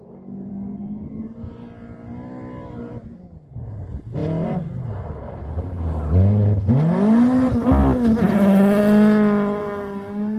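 Rally car engines revving hard, pitch climbing through the gears and dropping at each shift. The loudest part is a close pass about six and a half to nine and a half seconds in, with a hiss of tyres on gravel.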